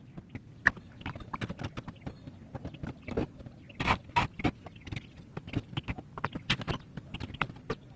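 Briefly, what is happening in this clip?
Scattered small clicks, taps and scrapes from handling a flat paintbrush, a plastic paint palette and a steel ruler on paper.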